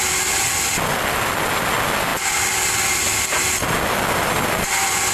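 Band saw mill sawing a petai timber log into planks. It alternates about every second and a half between a high steady whine and a harsher, noisier sawing sound.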